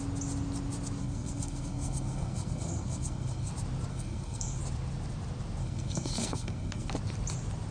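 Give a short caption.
A wax crayon scratching in quick strokes on a coloring-book page.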